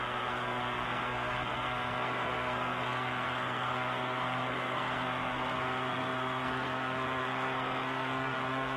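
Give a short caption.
A small vehicle's motor runs loudly and steadily at speed, its drone creeping slowly up in pitch as the vehicle gathers speed, over a hiss of wind and road noise.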